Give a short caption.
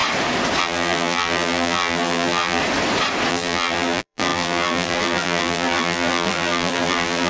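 Vintage stationary steam and oil engines running in a hall: a dense, steady mechanical clatter and hiss with faint steady hums. It is broken by five short dropouts, and the hum shifts in pitch from one stretch to the next.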